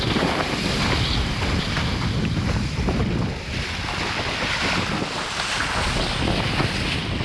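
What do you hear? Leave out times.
Wind buffeting the microphone of a rig-mounted action camera, over water rushing and splashing against a windsurf board sailing fast through chop in a 15–20 knot wind.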